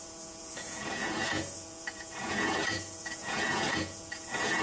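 A steel scriber scratching marking lines into a 5 mm stainless steel plate along a steel rule: several short scraping strokes, three of them ending in a sharp click.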